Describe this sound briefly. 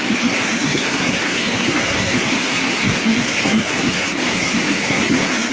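Storm rain with water leaking in, running and dripping into a flooded room: a steady hiss with constant irregular spattering and splashing.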